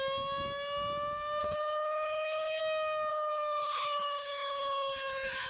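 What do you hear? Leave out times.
Federal Electric Fedelcode Model 1 electromechanical warning siren sounding a short blast.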